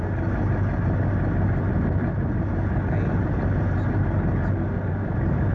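Boat engine running steadily, a constant low hum with no change in speed.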